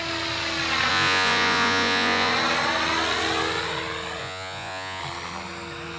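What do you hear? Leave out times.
Align T-Rex 500 electric RC helicopter in flight.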